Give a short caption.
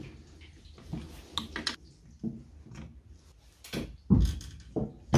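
Metal electric-scooter parts being handled on a workbench: irregular clinks and knocks as the steel frame, motor and brackets bump together and against the bench.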